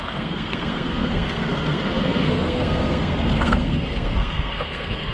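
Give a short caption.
Steady rush of wind on the microphone, mixed with bicycle tyres rolling over a gravel and dirt trail.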